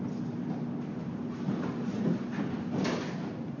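A steady machine hum with a low, even tone, and a brief rushing, scraping noise about three seconds in.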